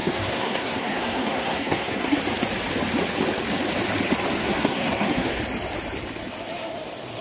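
Running water, like a stream, with a faint steady high-pitched whine over it.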